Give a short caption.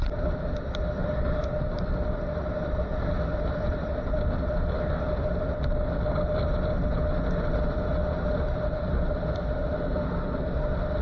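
Moving motorcycle heard from its mounted camera: a steady rumble of wind and road noise with a constant whine.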